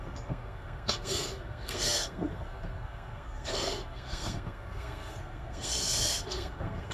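A man's hard breathing with exertion during a bodyweight workout: about four short hissing exhales, a second or two apart, over faint room hum.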